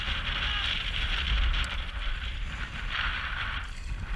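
Wind buffeting the action-camera microphone in gusts, over choppy lake water splashing and lapping against an inflatable kayak.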